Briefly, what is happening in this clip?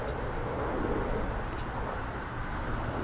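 Road traffic on a busy multi-lane street: cars and trucks driving past in a steady rumble.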